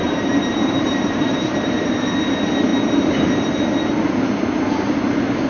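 Train running with a steady rumble and a high, steady whine that stops about three and a half seconds in.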